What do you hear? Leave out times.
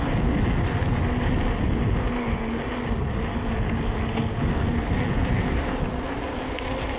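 Wind buffeting the camera microphone over the rumble and rattle of a Trek Remedy 8 full-suspension mountain bike rolling fast along a dirt farm track.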